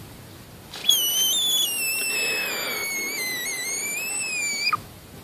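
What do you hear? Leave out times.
A small frog's high-pitched distress scream as a kitten noses at it.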